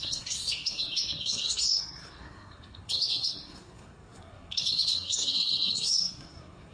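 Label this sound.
finch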